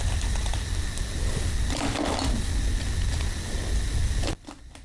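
Crisp clicking and crackling of dried red chillies being picked up by hand from a plate of rice, with a denser crackle about two seconds in. A steady background hiss and low rumble runs beneath and cuts off suddenly near the end.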